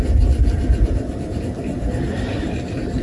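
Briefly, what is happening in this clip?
Wax crayons scratching and rubbing on drawing paper as two people color.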